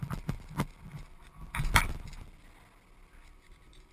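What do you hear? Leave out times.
Trek Remedy 8 full-suspension mountain bike rolling fast down a gravel trail: tyres rumbling over loose stones and wind buffeting the camera microphone.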